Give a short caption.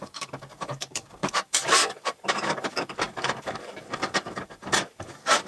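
Steel parts of a thread-die holder handled and assembled on a steel workbench: irregular clinks, rattles and scrapes of metal on metal as set screws are turned in with a hex key and the die and handles are fitted.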